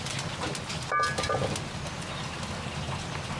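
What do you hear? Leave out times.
Open wood fire crackling with a steady hiss.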